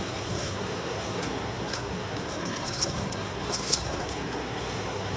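Glass bangles on the drawing hand's wrist clinking lightly as the hand moves over the paper: a few short high jingles about one and a half to three and a half seconds in. A steady low hum runs underneath.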